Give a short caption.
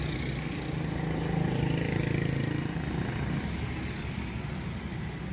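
Road traffic going by.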